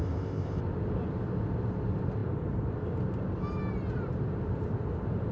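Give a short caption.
Steady cabin noise inside an Airbus A320: the rumble of engines and rushing air.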